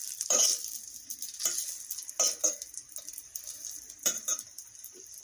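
Sausage patties sizzling in a stainless steel frying pan, a steady high hiss. Several sharp metal clinks of a fork against the pan break in at irregular moments.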